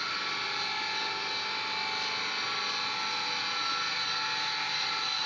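Steady mechanical drone with a high whine from a running machine, holding even and unchanging throughout.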